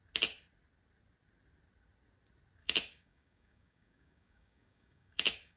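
Squid Industries Krake Raken V2.5 butterfly knife with a trainer blade clacking three times, evenly about two and a half seconds apart, as it is flipped through a repeating trick. Each short, sharp clack is the handles and blade knocking together.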